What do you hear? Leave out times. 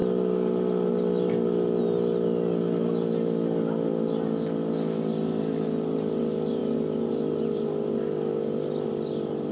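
Electromechanical rotor siren winding down after its test signal: a chord of tones slowly sinking in pitch and fading as the rotor coasts to a stop.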